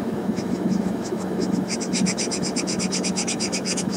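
A pencil coloring on paper, scratching back and forth faintly. A few scattered strokes come first, then from about halfway a quick even run of about nine strokes a second.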